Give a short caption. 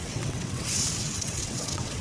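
Small wood fire crackling under a rolled pork belly on a wire grill, with fat sizzling.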